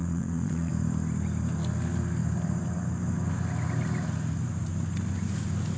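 A steady low engine drone that does not rise or fall, with a thin steady high-pitched tone above it.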